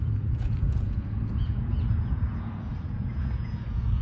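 Wind buffeting the microphone in an uneven low rumble. Near the middle, a faint steady high whine comes from the distant RC plane's brushless motor and propeller, running at low throttle.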